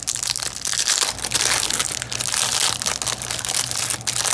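Plastic wrapper of a 2018 Topps baseball card hanger pack being crinkled and torn open: a dense run of irregular crackles.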